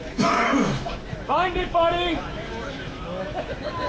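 Men shouting across a soccer field, with no clear words: a short harsh shout about half a second in, then a longer pitched call about a second later.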